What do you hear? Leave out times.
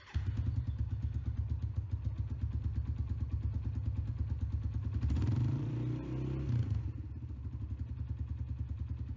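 Suzuki Grasstracker BigBoy's 250 cc air-cooled single-cylinder four-stroke engine, warmed up, running through a DELKEVIC stainless slip-on silencer with its supplied baffle fitted, and very loud.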